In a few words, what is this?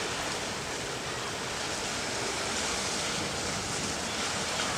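sea waves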